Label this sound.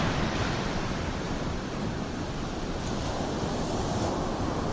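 ocean waves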